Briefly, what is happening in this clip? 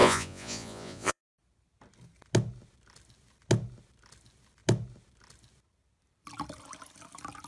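Hands squeezing and kneading slime packed with small foam beads, a crunchy crackling mixed with wet squelching pops in quick clusters.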